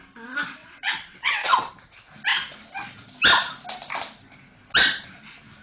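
A pug barking over and over at a vacuum cleaner: about nine sharp barks, coming at uneven gaps of half a second to a second and a half.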